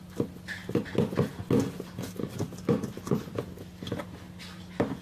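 Hands handling raw ground beef, pressing it into balls and setting them down in a stainless steel bowl: about ten soft, irregular slaps and taps.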